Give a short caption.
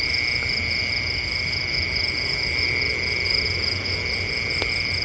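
Crickets trilling steadily in a continuous chorus at two steady pitches, one high and one higher, over a faint low rumble.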